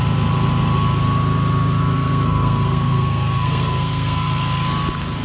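Sheep-shearing machine running: the overhead shearing gear and handpiece make a steady mechanical hum with a thin, high, steady whine over it.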